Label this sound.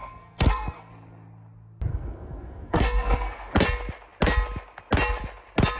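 pistol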